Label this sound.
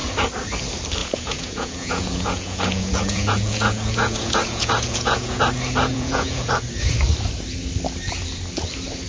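dog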